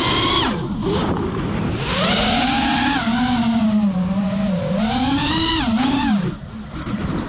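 FPV freestyle quadcopter's brushless motors whining. The pitch swoops up and down continually as the throttle changes, and the sound drops away briefly about two-thirds of the way in before picking up again.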